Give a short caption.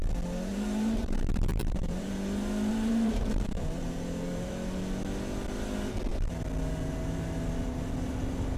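BMW E30 318is four-cylinder race engine heard from inside the cabin, pulling away from a standing start and accelerating hard. Its pitch climbs steadily through each gear and drops at each upshift, with several gear changes.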